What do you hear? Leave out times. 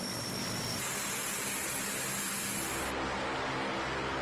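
Turboprop engines of a Lockheed C-130H Hercules running on the ground.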